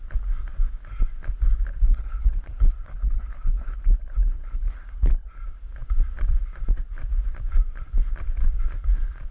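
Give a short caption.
A runner's footfalls on a rocky trail, heard as quick, uneven thuds and knocks over a steady low rumble of wind buffeting the body-worn camera's microphone.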